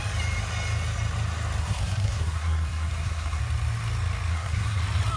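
Powertrac Euro 55 tractor's diesel engine running steadily as the tractor drives over loose sand mounds, a deep continuous engine drone.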